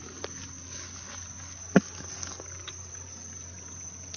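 Sunflower seeds being cracked between the teeth close to the microphone: a few sharp cracks, the loudest about two seconds in. Underneath runs a steady high-pitched insect trill.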